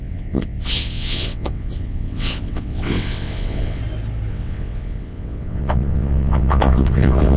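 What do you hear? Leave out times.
Knocks and clatter of someone moving about at the open sliding side door of a Damas minivan camper, over a steady low hum.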